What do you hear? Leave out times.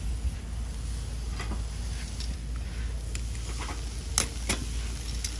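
Zucchini slices sizzling faintly on a charcoal grill grate, with a few short, sharp clicks of metal tongs against the grate as slices are set down.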